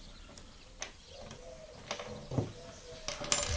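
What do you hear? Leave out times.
A few faint small metal clicks and taps as a hand riveter and its spent steel rivet mandrel are handled on a wooden table, over a faint steady tone in the background.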